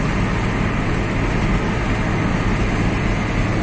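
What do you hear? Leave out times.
A car driving: steady engine hum and road noise.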